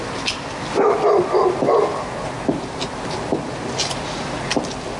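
A dog barking, a quick run of four or five short barks about a second in, with a few scattered sharp clicks.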